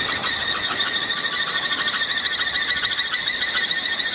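Wooden kolecer wind propeller spinning in the wind, its shaft giving a continuous, very shrill squeal (the 'ngereng') with a fast flutter.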